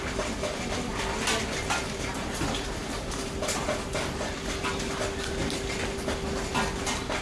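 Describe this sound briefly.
A litter of puppies about 18 days old suckling from their mother dog: many small irregular wet clicks and smacks as they nurse, over a faint steady hum.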